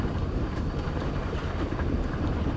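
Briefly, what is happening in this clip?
Motorcycle riding down a rough, rocky dirt track: a steady low rumble of the bike and its tyres on loose stones.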